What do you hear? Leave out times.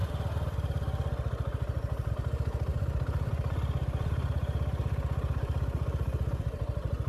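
Suzuki Gixxer SF 250's single-cylinder engine running steadily at low revs.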